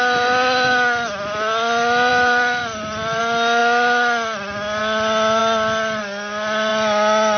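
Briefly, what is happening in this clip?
Husqvarna 128R brushcutter's small two-stroke engine running at high revs.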